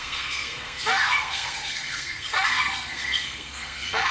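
Many birds calling and chirping together, with a louder call recurring about every one and a half seconds.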